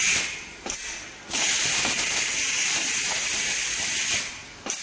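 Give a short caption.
SW-S900 automatic stretch-film soap wrapping machine working in cycles.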